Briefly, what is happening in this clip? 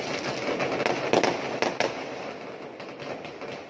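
Many aerial fireworks going off at once.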